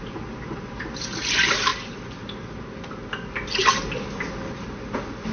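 Water poured from a plastic measuring cup onto dry buckwheat groats in a stainless steel pressure-cooker pot, in two short splashing pours about two seconds apart.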